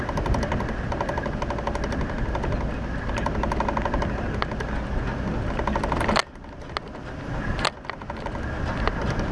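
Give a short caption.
Jeep Wrangler driving over a rough dirt trail: engine running under a steady noise of rapid rattling and knocking.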